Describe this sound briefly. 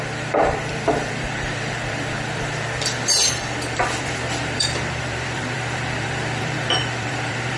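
Scattered light clinks and knocks of a utensil against glass dishware, about ten in all.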